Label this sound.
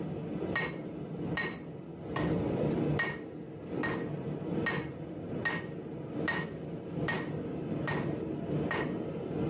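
hammer and anvil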